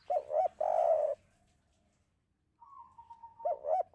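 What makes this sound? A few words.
dove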